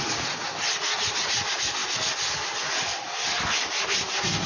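Chalkboard eraser rubbing chalk off a chalkboard in quick back-and-forth strokes, several a second.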